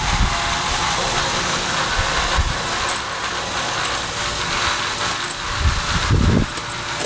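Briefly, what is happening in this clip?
Battery-powered toy train running with a steady hiss and a mechanical whir of its small gears, with scattered plastic knocks as the locomotive and carriages are set on the track and coupled.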